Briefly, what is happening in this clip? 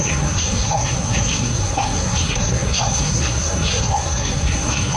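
Outdoor forest ambience.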